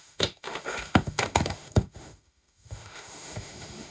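Rubber-stamping supplies handled on a craft table: several short light knocks and clacks in the first two seconds, then a quieter scuffling.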